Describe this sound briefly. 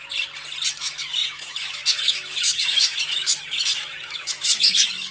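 Cockatiel chattering and squawking without a break, a dense stream of short harsh calls.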